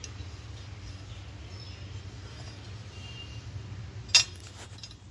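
A single sharp metallic clink about three-quarters of the way in, followed by a couple of lighter clicks, as an aluminium automatic-transmission valve body and its loose metal parts are handled, over a steady low hum.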